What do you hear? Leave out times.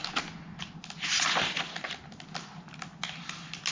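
A picture-book page being turned and laid flat.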